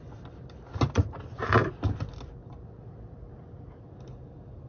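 A few short knocks and a brief rustle from handling a padded laptop sleeve against a desk, clustered about a second in, then a quiet room with a faint steady hum.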